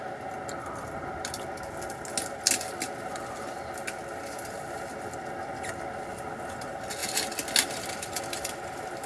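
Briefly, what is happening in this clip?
Newborn African elephant calf, less than a day old, making hungry lip-smacking and sucking sounds as it searches for its mother's nipple to suckle. The smacks come in irregular clusters of short wet clicks.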